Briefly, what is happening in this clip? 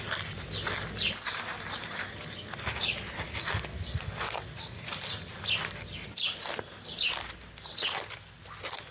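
A tortoise biting and tearing fresh green leaves.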